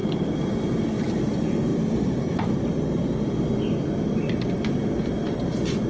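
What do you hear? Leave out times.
Gas burner roaring steadily under a large metal tray of Coca-Cola as it heats toward the boil.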